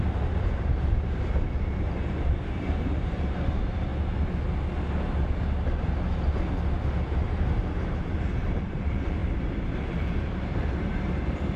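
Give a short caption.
Passenger coaches of a departing train rolling slowly past, steel wheels clicking over the rail joints over a steady low rumble.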